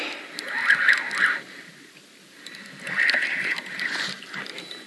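Spinning reel being cranked to bring in a hooked catfish, winding in short spells with pauses between.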